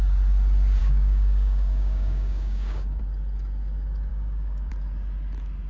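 BMW M8 Competition's twin-turbo 4.4-litre V8 idling, heard from inside the cabin as a deep, steady rumble that grows gradually quieter from about one and a half seconds in.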